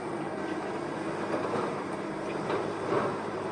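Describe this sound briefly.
Demolition machinery working on a factory: a steady engine rumble, with scattered sharp clanks and crunches of metal and debris.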